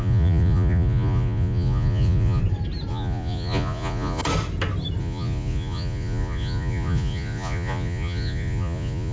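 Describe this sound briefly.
Birds chirping continuously in the background.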